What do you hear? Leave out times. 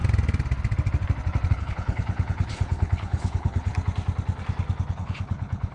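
Yamaha FZ16's 153 cc single-cylinder four-stroke engine running through a custom free-flow exhaust, revved several times in quick blips with the pitch climbing and falling back.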